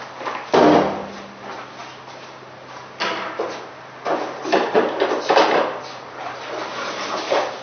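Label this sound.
mop bucket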